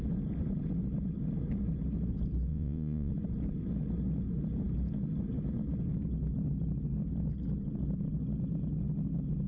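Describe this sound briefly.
Loud, steady wind rumble on a bike-mounted action camera's microphone while riding, with road and tyre noise.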